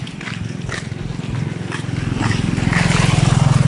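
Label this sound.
motorcycle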